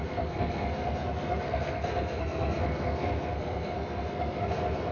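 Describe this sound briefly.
Diesel locomotive engine running: a steady, loud drone with a fast low throb and a steady whine over it.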